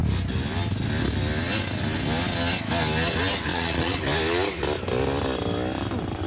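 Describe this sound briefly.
Dirt bike engines revving hard on a loose uphill climb, the pitch rising and falling again and again as the throttle is worked.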